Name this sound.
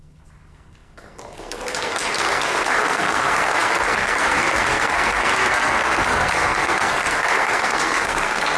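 applause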